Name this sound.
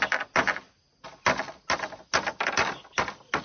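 wood chopping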